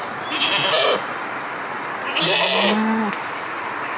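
Alpine goat bleating once, a call lasting under a second about two and a half seconds in, with a shorter sound about a second in.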